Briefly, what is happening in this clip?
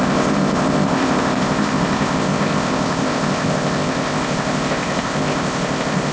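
Heavy diesel engine running steadily at an even speed, heard from inside an excavator cab.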